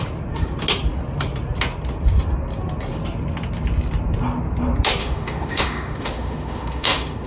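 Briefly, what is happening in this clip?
Scattered clicks and taps.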